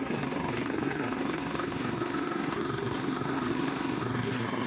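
Small portable generator engine running steadily at a constant speed, a continuous even hum.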